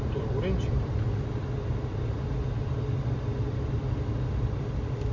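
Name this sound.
car interior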